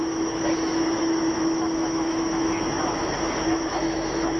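Jet engines of a Boeing 787-8 Dreamliner at taxi idle: a steady hum with a constant high whine over it and a rushing noise.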